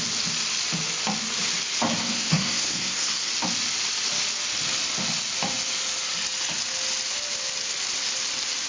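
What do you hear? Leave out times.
Chicken breast pieces and sliced onion sizzling in hot oil in a nonstick frying pan: a steady high hiss, with a wooden spoon stirring and scraping the pan in many short knocks.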